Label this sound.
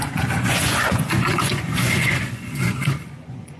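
grass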